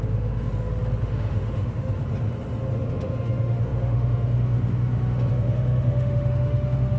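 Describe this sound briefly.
Steady low rumble of a truck driving, heard from inside the cab, with a faint tone that slowly rises in pitch.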